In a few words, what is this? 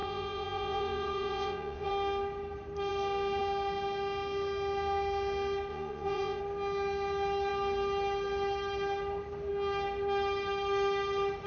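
train horn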